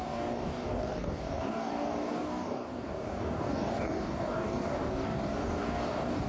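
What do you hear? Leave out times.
Dirt bike engines revving and accelerating, the pitch climbing and dropping again and again through the gears.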